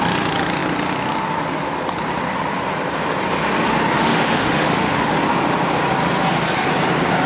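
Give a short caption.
Racing kart engines running on the circuit: a steady high-pitched drone that wavers up and down as the karts lap.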